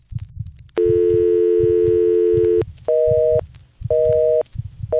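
Telephone dial tone held for about two seconds, then a busy signal beeping about once a second, three times, over a low rhythmic pulse.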